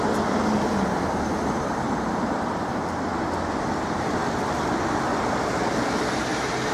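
Steady road traffic noise from cars driving along a busy multi-lane road over an open level crossing.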